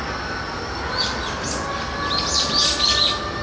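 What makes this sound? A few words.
machinery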